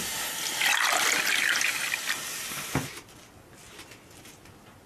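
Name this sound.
pouring water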